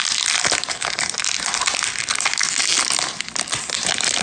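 Foil wrapper of a 1992 Stadium Club baseball card pack being torn open and crumpled by hand: a dense crinkling full of sharp crackles.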